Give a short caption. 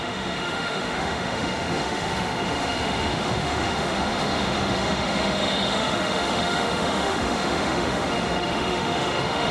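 Alstom Citadis low-floor electric trams running past on grass-covered track: a steady rolling rumble with a thin electric whine.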